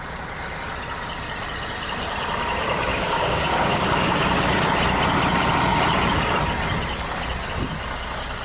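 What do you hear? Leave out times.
Scania R420 tractor unit's diesel engine idling steadily, with a few short knocks.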